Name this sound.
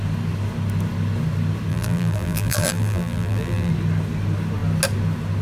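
metal parts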